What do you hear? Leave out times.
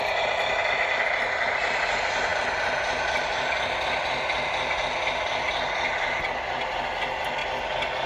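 Steady diesel truck engine idling, played by the sound units of several 1/14-scale radio-controlled trucks.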